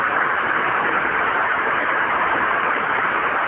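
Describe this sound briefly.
Steady hiss of a low-fidelity lecture recording in a pause between words.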